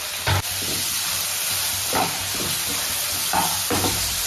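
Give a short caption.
Chopped onions, tomatoes, green chillies and mint leaves sizzling in hot oil in a frying pan.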